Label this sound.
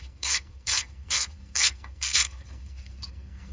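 ratchet wrench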